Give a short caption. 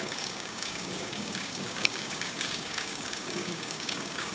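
Steady heavy rain hissing.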